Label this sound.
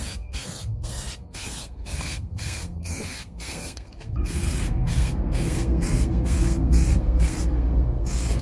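spray can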